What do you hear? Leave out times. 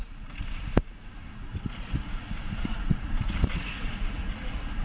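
Ice hockey game heard from rinkside: sharp clacks of sticks and puck, and knocks on the boards, over a low rumble.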